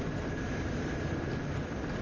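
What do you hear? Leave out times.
Cabin sound of a Volvo B8RLE bus on the move: its six-cylinder diesel and road noise make a steady rumble, with a thin steady whine above it and a few faint rattling clicks.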